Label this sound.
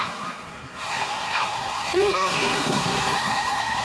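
horn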